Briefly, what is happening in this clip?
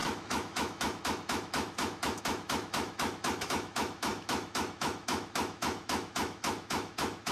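Customized 9mm Glock 43X pistol emptying a 33-round extended magazine in a mag dump.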